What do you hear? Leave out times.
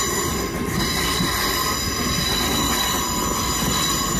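GWR Hitachi intercity train moving slowly along the platform, its wheels squealing in several high whistling tones that come and go, over a steady rumble with scattered clicks.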